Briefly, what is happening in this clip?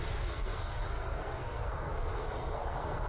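The twin Pratt & Whitney Canada PW120 turboprop engines and propellers of an ATR 42-300 run at takeoff power as the airliner rolls down the runway and lifts off. It is a steady engine and propeller noise over a low rumble.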